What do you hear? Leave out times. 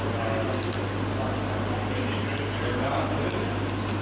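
Steady low hum of room air conditioning, with a few faint, scattered clicks of a knife cutting a frozen fish tail on a plastic cutting board.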